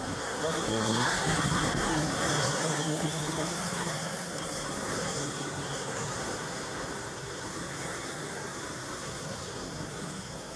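Quadcopter's electric motors and propellers running in flight, a steady multi-tone buzzing hum that is loudest about a second or two in and then slowly fades as the craft climbs away.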